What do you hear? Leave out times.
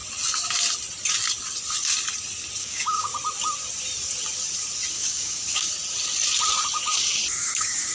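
Footsteps crunching on dry fallen leaves and twigs, and plant stems and grass blades rustling as they are pushed aside and handled.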